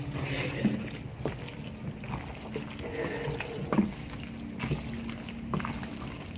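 Wooden spatula stirring sauced elbow macaroni in a stainless steel bowl: wet squelching with scattered light knocks.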